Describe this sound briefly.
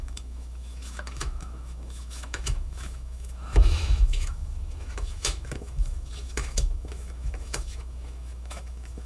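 Tarot cards being handled and laid out on a table: faint scattered card snaps and taps.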